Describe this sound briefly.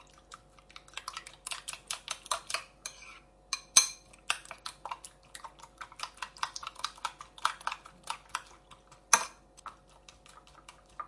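Metal spoon beating a raw egg mixture in a ceramic bowl, clinking against the bowl in runs of quick strokes, with a few louder knocks.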